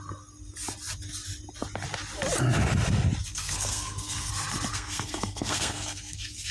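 Paper pages of a comic book rustling and rubbing as a hand handles and smooths them, in irregular bursts that are loudest about two and a half seconds in.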